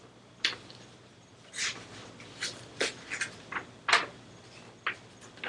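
A sheet of paper being folded and handled: about a dozen short, sharp rustles and crinkles at uneven intervals, the loudest about four seconds in.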